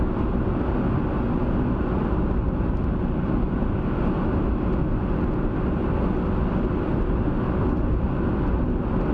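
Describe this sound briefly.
Steady road noise inside a car cruising at highway speed, with a faint steady hum under it.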